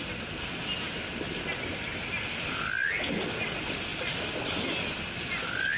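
Two short calls that sweep upward in pitch from an unseen wild animal, about three seconds apart, over a steady high-pitched hum.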